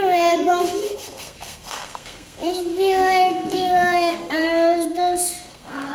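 A young child singing in three phrases with long held notes.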